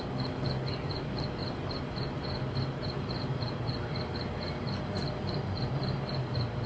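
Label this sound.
cricket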